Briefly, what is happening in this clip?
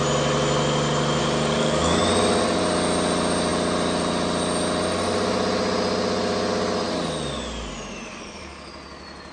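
Hino J08E-VB 7.7 L turbocharged inline-six diesel running on a test stand. It starts at idle, is raised in speed in several steps.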